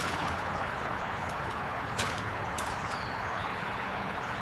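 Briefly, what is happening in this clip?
Outdoor ambience: a steady rushing background with a few short, high falling bird chirps. A few sharp clicks or taps come through.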